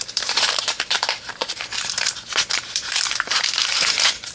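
Plastic packaging bag crinkling and crackling in quick irregular bursts as it is pulled and squeezed to work a snug-fitting device out of it.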